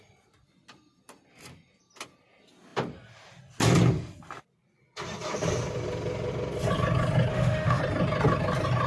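Jeep door and cab being handled, with scattered clicks and one loud knock about four seconds in, then from about five seconds the diesel engine of an old Mahindra Thar DI running steadily as the jeep moves off.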